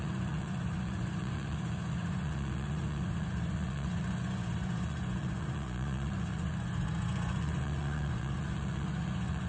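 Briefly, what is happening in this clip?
Engine of a Ford E250 bucket-truck van idling steadily.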